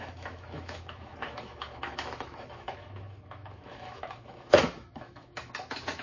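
Cardboard doll-box packaging being handled and pulled apart by hand: a run of irregular crinkles and clicks, with one sharp snap about four and a half seconds in.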